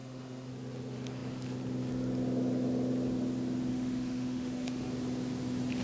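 Steady low machine hum, like a motor or fan running, growing a little louder about two seconds in.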